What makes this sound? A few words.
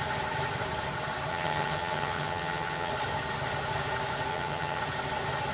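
car engine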